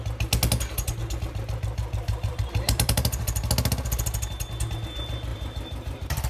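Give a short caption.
Royal Enfield Bullet 350's single-cylinder engine running, its exhaust beating through a silencer fitted with a whistle-type baffle in the bend pipe. This is the softer whistling exhaust note of the older Bullets.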